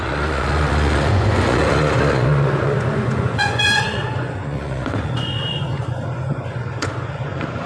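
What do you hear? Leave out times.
Traffic noise: a vehicle engine rumbling steadily.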